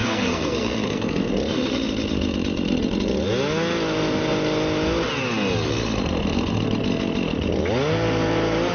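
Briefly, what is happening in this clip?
Two-stroke chainsaw running and cutting dead timber into lengths, its engine revving up and dipping in pitch as the chain bites into the wood.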